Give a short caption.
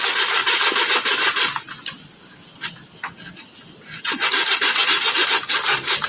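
Hand saw cutting green bamboo in quick rasping strokes, in three spells of sawing with short pauses between.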